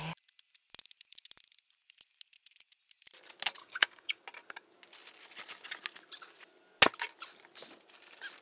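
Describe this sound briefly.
Metal bar clamps and F-clamps clattering and clicking as they are set and tightened down on wooden cauls over a veneer glue-up.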